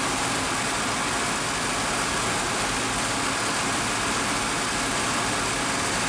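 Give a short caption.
Dodge Power Wagon's 360 cubic-inch V8 running steadily at idle under the hood, with a steady rushing hiss over it. The fuel flow to the carburetor has been shut off, so it is running on the last of its gasoline before it dies.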